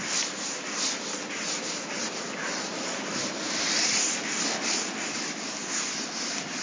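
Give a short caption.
Chalkboard duster rubbing over a chalkboard in quick repeated strokes, wiping the chalk off.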